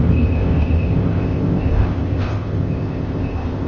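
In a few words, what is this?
light rail train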